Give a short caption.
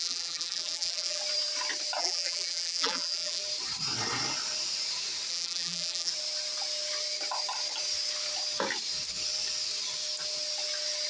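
Hornady Lock-N-Load AP progressive press processing brass, with a DC775 motor spinning a Lee power quick trim cutter in the die station: a steady whirring hiss with a thin tone that drops out now and then. Over it come short clunks and clicks of the press handle strokes as cases are sized, trimmed and advanced, about two full cycles.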